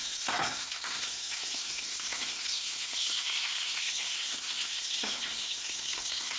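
Slices of pork neck sizzling steadily as they fry in lard in a frying pan, with a few light clicks.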